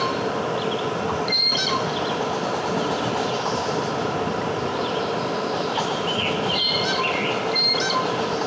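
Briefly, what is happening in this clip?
Wild birds calling outdoors: a few soft, short falling whistles.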